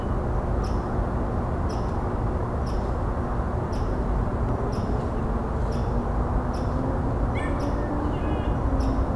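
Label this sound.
outdoor ambience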